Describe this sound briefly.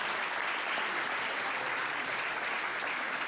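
Audience applauding steadily, a dense clatter of many hands clapping together.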